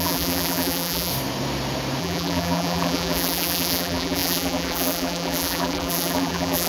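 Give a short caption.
Paint spray rig running steadily, its spray gun hissing in short bursts as the trigger is pulled again and again.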